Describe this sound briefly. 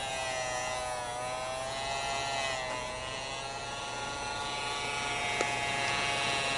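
Handheld electric heat gun running.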